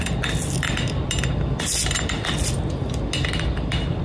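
Light, scattered clicks and taps of a plastic cap being worked at on a brand-new seasoning shaker whose top is hard to get off.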